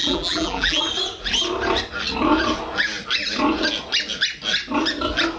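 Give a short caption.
Piglets grunting and squealing in a crowded pen.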